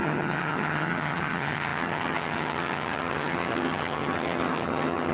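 Jet engines of the Red Arrows' BAE Hawk T1 jets as the formation breaks apart overhead: a steady, loud rushing noise that swells a little after the first second.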